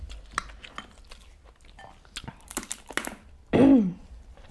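Sounds of a family noodle meal: chopsticks and utensils clicking against bowls, and a couple of short hissing slurps. About four seconds in comes a brief sound falling in pitch, the loudest moment.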